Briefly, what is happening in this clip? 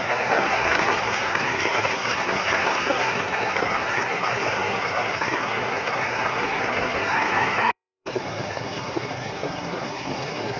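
Water splashing and churning as a big fish thrashes at the surface of a shallow pond.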